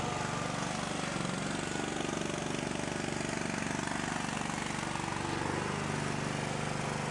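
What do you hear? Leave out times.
Craftsman GT5000 lawn tractor's 22 hp Briggs & Stratton ELS V-twin engine running as the tractor is driven.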